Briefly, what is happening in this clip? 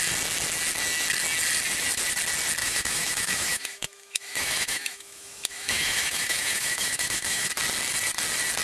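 A wood lathe turning tool cuts a spinning wooden blank, making a loud, steady scraping noise.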